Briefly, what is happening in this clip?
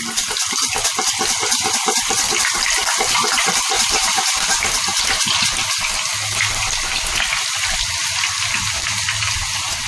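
Hot cooking oil sizzling and crackling as raw potato slices drop into it from a slicer for deep-frying chips.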